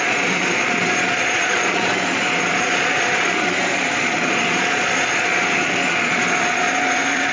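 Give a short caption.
Shark Apex upright vacuum running steadily with a high whine and a rubbing noise, typical of something caught in the brushroll.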